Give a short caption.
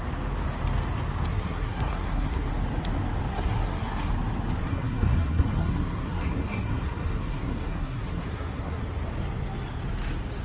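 Street ambience on foot.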